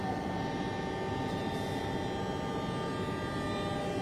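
A yellow Dutch NS passenger train drawing into an underground platform, heard as a steady hum and rumble with several held tones.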